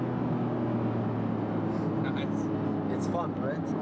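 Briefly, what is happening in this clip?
Porsche 911 GT3's naturally aspirated flat-six heard from inside the cabin, revving up under hard acceleration with two upshifts.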